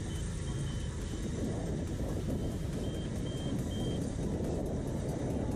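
Cat AP655F asphalt paver and the dump truck feeding it, diesel engines running steadily under load while paving. A high warning beep repeats about three times half a second in two short runs, near the start and again around the middle.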